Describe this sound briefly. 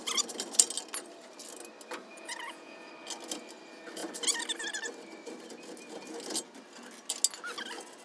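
A rusted bumper bolt on a 1958 VW bus being worked loose with a hand wrench: irregular metal clicks and scraping, with short squeaks as the seized bolt turns.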